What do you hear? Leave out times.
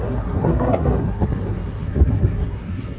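Wind buffeting the microphone over the low rumble of a moving car's road and engine noise, with irregular gusts.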